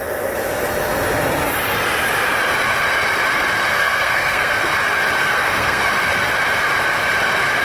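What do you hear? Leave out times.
A train passing close by on the track.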